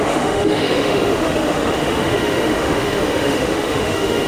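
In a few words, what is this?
RC excavator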